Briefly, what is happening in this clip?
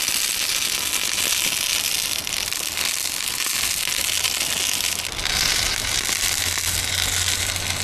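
Bacon-wrapped crow meat and crow legs sizzling on a hot gas grill.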